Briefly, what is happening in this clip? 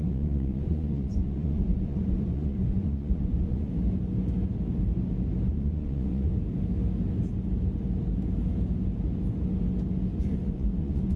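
Airbus A320 cabin noise on final approach, heard from a window seat by the wing: steady engine and airflow rumble with a constant low hum.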